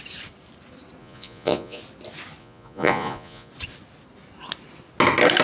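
Scissors snipping a length of sewing thread and being handled on a wooden tabletop: a few short clicks and rustles. The loudest, longest clatter comes about four and a half seconds in.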